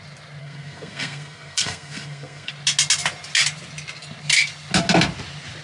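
Sharp clicks and light knocks from hands working a small electrical switch and its spade-connector wires into a wiring panel. They come as a scatter from about one and a half seconds in, with the heaviest knocks near the end, over a faint steady low hum.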